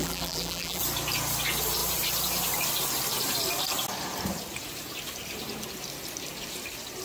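Sauce-glazed boneless chicken thigh skewers sizzling and crackling on a grill grate, with a low steady hum beneath. The crackle and hum die down about halfway through, leaving a softer hiss.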